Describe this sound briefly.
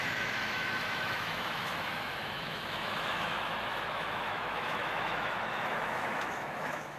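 Boeing 787-9 jet engines running at low thrust as the airliner taxis, a steady rushing noise that swells and eases.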